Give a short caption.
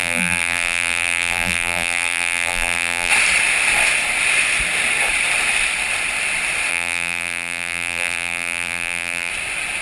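Whitewater rapids rushing steadily around an inflatable raft.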